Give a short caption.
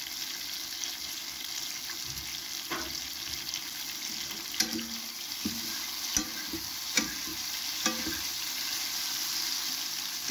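Sliced mushrooms sizzling in oil in a frying pan, a steady hiss.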